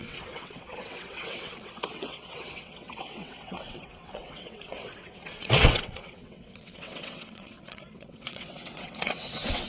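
Water sloshing and splashing, with scattered small knocks and one heavy thump about five and a half seconds in.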